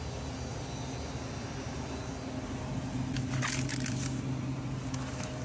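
Steady low hum of a running vehicle, with a short cluster of crackling clicks about three and a half seconds in.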